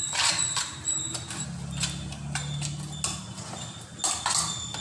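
A spoon scraping and clinking against a stainless-steel bowl while a wet spice paste is mixed: irregular sharp clicks with scrapes in between.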